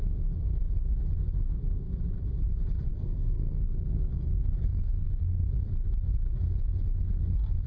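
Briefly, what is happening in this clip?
A Honda Fit driving through deep snow ruts, heard from inside the cabin: a steady low rumble of engine and tyres.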